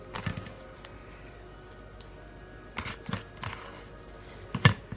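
Banana leaf being folded and handled around a parcel: short crackling rustles at the start and again about three seconds in, then a sharper knock near the end, the loudest sound.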